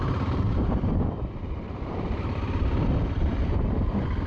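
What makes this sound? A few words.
motorcycle engine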